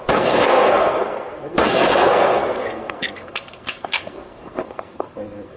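Two gunshots about a second and a half apart, each with a long fading echo, followed by several faint short sharp ticks.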